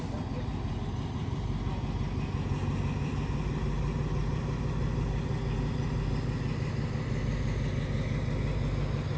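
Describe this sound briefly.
Diesel locomotive engine running with a steady low drone while shunting passenger coaches.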